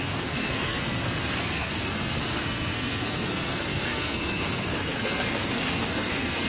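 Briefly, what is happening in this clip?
Double-stack intermodal container cars rolling past on the rails: a steady loud rumble of steel wheels on track, with a faint high wheel squeal at times.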